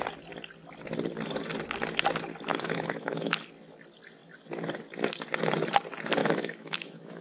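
Small birds splashing as they bathe in a shallow pond, in several bursts with a short lull about three and a half seconds in.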